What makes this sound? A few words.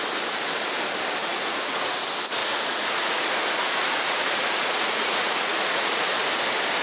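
waterfall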